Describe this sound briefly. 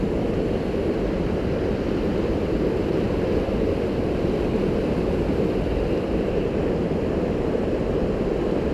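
Small mountain creek rushing over rocks through whitewater rapids: a steady, unchanging rush of water.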